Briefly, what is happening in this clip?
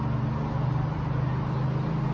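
The engine of a 1957 GMC transit bus drones steadily, heard from inside the passenger cabin over road noise.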